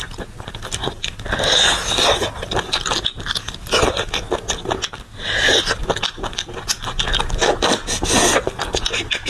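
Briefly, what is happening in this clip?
Eating sounds: sucking marrow out of cut beef bones and chewing, a dense run of many small clicks and smacks with a few longer sucking draws.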